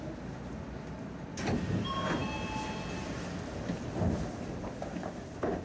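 Odakyu 3000-series electric train running slowly as it pulls into a station, its wheels knocking sharply over the track three times. From about two seconds in, high steady squeals come from the wheels.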